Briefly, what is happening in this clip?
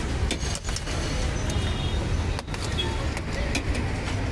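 Steady road traffic rumble from a busy street, with scattered light clicks through it.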